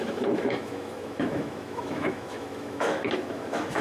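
Scissors snipping through a strand of crochet yarn, among a few soft clicks and rustles of hands handling the yarn and hook.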